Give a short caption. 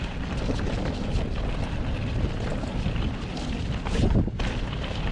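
Mountain bike rolling down a dirt singletrack, its tyres and frame knocking and rattling over bumps, under heavy wind rumble on the helmet or chest camera's microphone.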